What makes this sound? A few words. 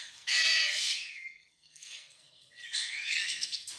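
parrot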